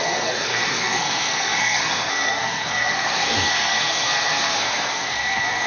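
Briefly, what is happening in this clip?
Hand-held hot-air blower running steadily with a thin whine, heat-shrinking a cellophane gift-basket wrap.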